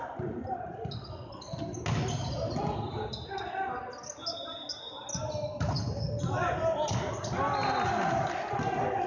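Volleyball rally on an indoor hardwood court, echoing in the gym: sharp ball contacts, with hard hits about one and a half seconds in and again about five and a half seconds in, sneakers squeaking on the floor, and players calling out.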